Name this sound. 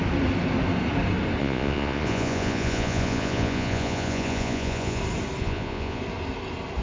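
train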